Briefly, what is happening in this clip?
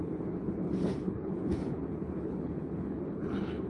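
Inside a Z 50000 (Bombardier Francilien) electric multiple unit running between stations: a steady low rumble of the train under way.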